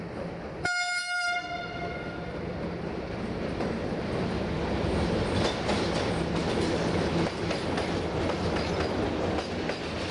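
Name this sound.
diesel locomotive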